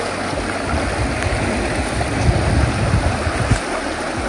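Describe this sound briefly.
Shallow stream running over rocks, a steady rushing hiss, with uneven low rumbles underneath.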